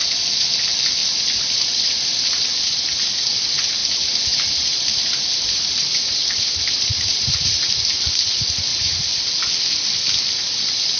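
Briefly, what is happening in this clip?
Car wash water jets spraying steadily: an even, high hiss of pressurised water that holds without a break.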